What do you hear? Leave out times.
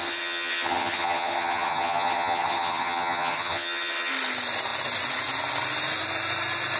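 Electric drill with a diamond-coated core bit grinding into a ceramic saucer, starting a hole. The motor's pitch sags and picks back up several times as the bit catches.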